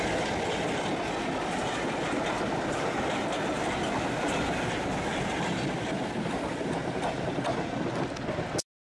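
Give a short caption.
Class 24 diesel locomotive D5054 running past with a train of goods wagons. Its engine is heard as it approaches.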